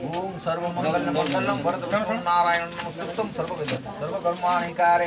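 Several people's voices talking over one another in a small room, with some words drawn out on held notes.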